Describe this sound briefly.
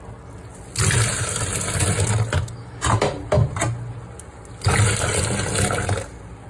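Warm milk mixed with yogurt starter being poured from a cup into a plastic tub several times, splashing and frothing into bubbles, with short knocks of the containers between pours.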